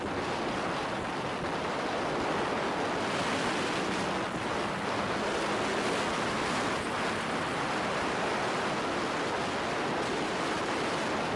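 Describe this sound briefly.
Steady wind rush over the microphone of a camera on a moving motorcycle, with the bike's engine and road noise underneath.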